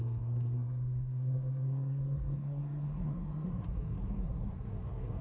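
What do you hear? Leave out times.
Seat Ibiza's engine heard from inside the cabin while lapping a track, with steady road rumble.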